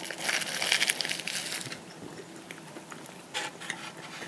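Paper burger wrapper crinkling and rustling as the burger is handled in a styrofoam takeaway box. It is loudest in the first couple of seconds, then drops to faint rustles, with a few short crinkles near the end.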